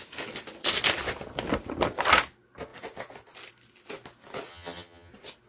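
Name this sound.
paper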